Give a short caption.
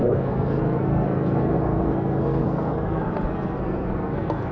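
Indistinct voices over a steady low hum, with no clear words.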